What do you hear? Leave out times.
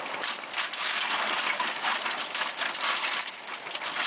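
Vogelsang XRipper twin-shaft grinder running under load as it shreds meat, a steady loud mechanical rush mixed with shredded meat falling from its outlet.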